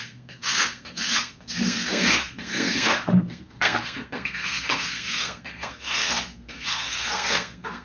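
Sandpaper rubbed by hand along a wooden stair handrail: quick back-and-forth sanding strokes, uneven in length, some short and some drawn out.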